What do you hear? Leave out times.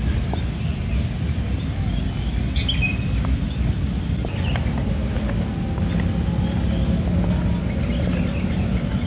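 Outdoor ambience of insects droning steadily at a high pitch over a low rumble, with a few faint bird chirps.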